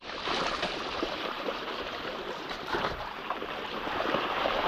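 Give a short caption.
Mountain bike rolling down a trail with water running over it.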